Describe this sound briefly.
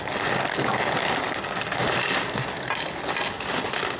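Crisp nacho chips rustling and crackling as they are handled and piled onto a plate.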